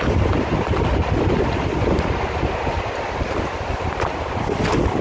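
Wind buffeting an outdoor microphone: a steady low rumble, with a few faint clicks.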